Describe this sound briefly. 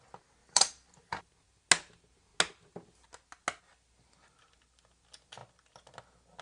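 Irregular sharp clicks and taps of plastic panel-mount parts, round switches and a USB socket, being pushed and snapped into holes in a thin aluminium faceplate.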